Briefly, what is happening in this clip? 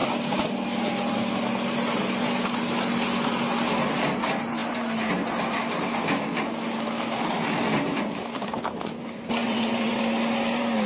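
Diesel engines of heavy dump trucks running steadily while their beds tip and loads of broken rock slide out.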